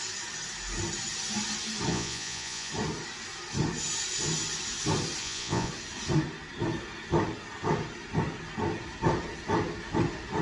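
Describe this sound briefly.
Saddle tank steam locomotive pulling away with a train of coaches: its exhaust chuffs start slow and quicken steadily, growing louder as it approaches.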